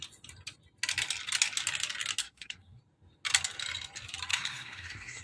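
Small plastic balls rolling and clattering down the tracks and funnels of a plastic block marble run: a burst of rapid clicking about a second in, a short pause, then a second longer run of clicks from about three and a half seconds on.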